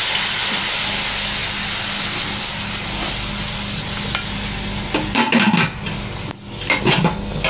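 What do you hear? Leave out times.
Beef broth poured into a hot wok of fried tofu sizzles, the hiss swelling and slowly dying down.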